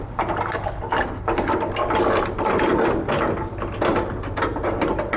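Hand ratchet clicking in short, irregular runs, with light metal clinks, as a truck's cab mount bolt is turned up through the new mount from below.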